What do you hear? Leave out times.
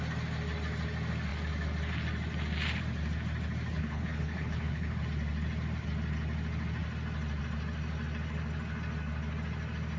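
1964½ Ford Mustang engine idling steadily.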